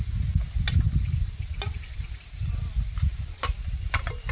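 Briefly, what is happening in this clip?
A steady, high-pitched insect chorus runs throughout. Over it are low rumbling noises, the loudest sound, and scattered clicks and knocks.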